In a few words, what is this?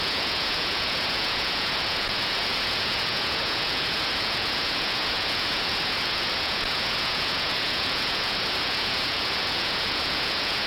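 static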